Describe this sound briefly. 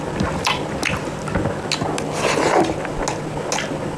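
A person eating: irregular wet chewing, smacking and small mouth clicks, with a faint steady low hum underneath.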